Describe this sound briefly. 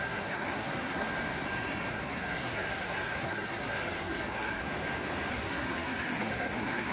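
Freight train's cars rolling steadily past, a continuous rumble of wheels on rail with a thin, steady high tone running through it.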